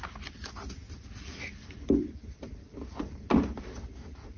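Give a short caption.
Close-up handling noises of a small plastic toy kitchen cabinet and paper: rubbing, scraping and rustling as paper lining is pressed into the cabinet, with scattered light clicks and taps from the plastic parts and cabinet doors.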